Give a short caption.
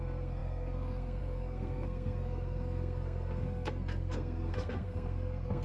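JCB 3DX backhoe loader's diesel engine running steadily with a steady whine while the backhoe swings a loaded bucket over a tractor trolley.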